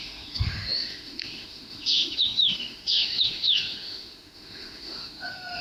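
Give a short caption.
Small birds chirping: clusters of short, high, quickly falling chirps, with quieter stretches between them.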